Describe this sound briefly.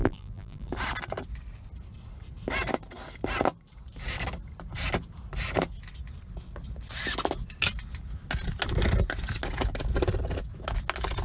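Hand tools scraping and cutting drywall on a ceiling, with pieces being handled: irregular scrapes and sharp knocks over a steady low rumble.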